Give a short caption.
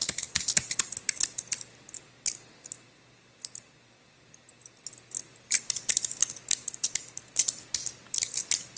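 Computer keyboard typing in short bursts of quick keystrokes.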